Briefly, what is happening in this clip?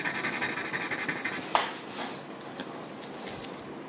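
Graphite pencil (3B) hatching on drawing paper: a steady run of quick, short scratchy strokes, with a few sharper ticks of the pencil against the paper.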